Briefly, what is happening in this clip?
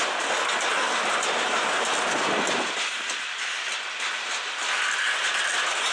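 Covered hopper cars of a passing freight train rolling by: steel wheels clicking over rail joints amid a steady rolling clatter.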